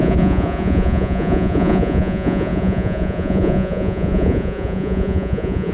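Keikyu 1500-series train's Toyo GTO-VVVF inverter and traction motors heard from inside the car as it slows: a whine that slowly falls in pitch over the rumble of the wheels, with a few wheel clicks over rail joints.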